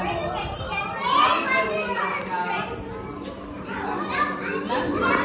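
A group of children's voices chattering and calling out together, mixed with some adult speech.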